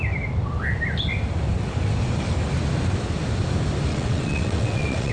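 A songbird sings the same short phrase twice, about five seconds apart: a couple of steady whistled notes, then quick notes sliding up and down. Under it runs a steady low rumble of surf.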